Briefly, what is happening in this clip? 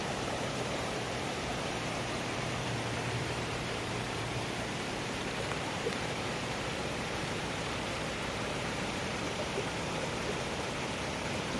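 River water rushing, a steady, even rush of flowing water.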